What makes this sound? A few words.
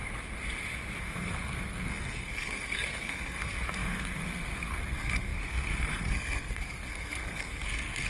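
kayak paddling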